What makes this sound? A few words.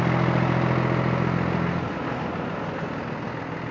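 truck engine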